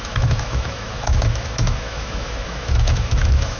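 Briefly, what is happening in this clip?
Typing on a computer keyboard: irregular keystrokes, some in short quick runs, with pauses between.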